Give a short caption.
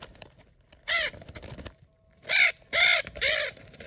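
Parrots giving harsh squawking calls, about six in all.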